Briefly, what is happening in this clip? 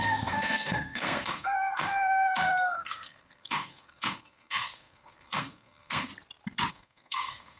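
Chickens clucking.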